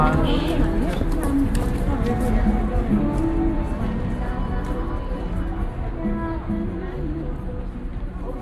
Václavské náměstí, Prag, Tschechische Republik - Václavské náměstí, Praha - thajská masáž promotion
Václavské náměstí, Praha - thajská masáž promotion. Some guy in a Santa Claus costume promoting for "thajská masáž" in several different languages. [I used Olympus LS-11 with external binaural microphones Soundman OKM II AVPOP A3]
Prague, Czech Republic, 3 December 2010